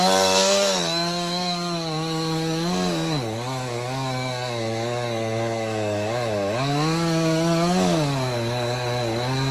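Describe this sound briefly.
Two-stroke chainsaw running and cutting into a pine trunk, its engine speed rising and falling over and over as the throttle is worked, with several brief dips toward idle.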